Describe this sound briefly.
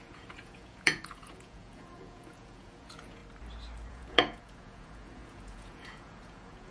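Metal fork and chopsticks clinking against a ceramic bowl: a few light taps.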